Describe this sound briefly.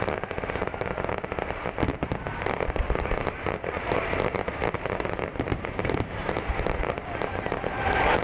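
Fireworks finale barrage.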